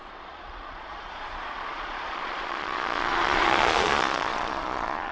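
Genesis G80 Sport with its 3.5-litre twin-turbo V6 driving past, its tyre and engine noise swelling to a peak about three and a half seconds in and then fading as it moves away.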